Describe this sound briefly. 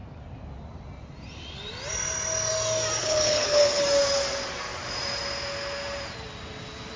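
Twin electric ducted fans of a Freewing MiG-29 RC jet whining at a steady high pitch.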